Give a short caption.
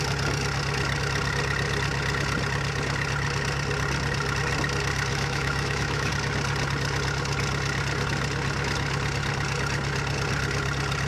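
Massey Ferguson 130 tractor's four-cylinder diesel engine running steadily as the tractor is driven.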